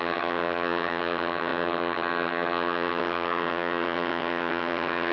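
Small gasoline engine of a snow-clearing machine running steadily up close.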